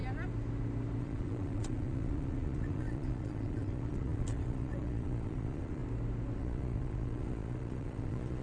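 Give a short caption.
Steady in-cabin road and engine drone of a car cruising at motorway speed, a constant low hum over tyre rumble.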